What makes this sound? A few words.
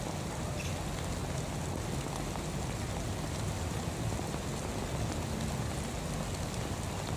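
rain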